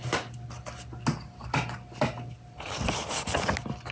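Scattered taps and clicks with a short rustle, the handling noise of a phone being touched and adjusted at close range, over a faint steady low hum.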